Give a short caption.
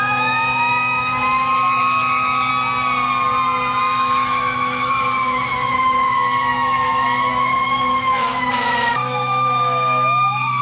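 Several fire-engine sirens sounding at once, their wailing pitches rising and falling out of step and overlapping, over a steady low engine hum.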